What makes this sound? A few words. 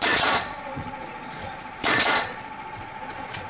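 nail gun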